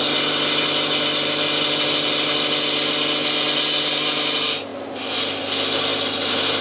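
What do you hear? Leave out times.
Wood lathe spinning a segmented bowl blank at about 1,000 rpm while a hand-held turning tool cuts the corners off its outside.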